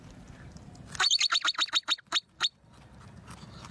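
A marmot standing upright gives a rapid series of about ten sharp, high, shrill calls over about a second and a half. The calls start about a second in, and the last two come more slowly. This is the marmot's alarm call, given as a sentinel.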